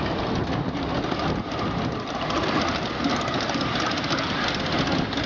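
Ride-on miniature railway train running along its small track, heard from aboard: a steady rattle of wheels on the rails, with a faint steady whine in the middle.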